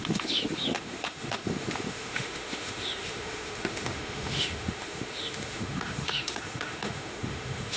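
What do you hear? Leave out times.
Bamboo stakes being hammered in.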